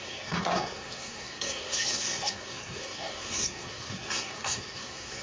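A metal spoon clinking against a stainless steel mixing bowl, one loud ringing clink about half a second in, then lighter clicks and scrapes as chicken pieces are stirred through egg and sago flour.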